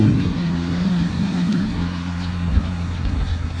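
A low, steady engine-like hum, like a motor idling nearby, with the tail of a spoken word at the very start.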